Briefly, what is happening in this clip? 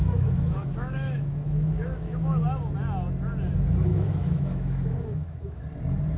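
Off-road rock crawler's engine working under load as it climbs a steep rock ledge, revving up and easing off again and again. Voices of onlookers are heard over it.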